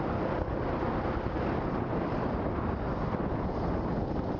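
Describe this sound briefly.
Dirt bike engine running at a steady pitch while the bike rides along a dirt road.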